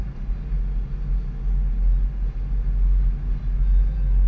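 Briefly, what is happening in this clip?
Car driving at town speed, heard from inside the cabin: a steady low rumble of engine and tyres on the road.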